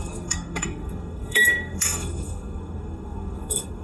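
Metal kitchen spoon clinking against glass jars while scooping loose dried herbs into a mason jar: a few light taps, then a sharper ringing clink about one and a half seconds in and another half a second later.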